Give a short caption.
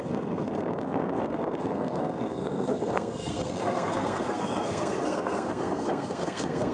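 Electric ducted fan of a small RC F-18 jet whining in flight.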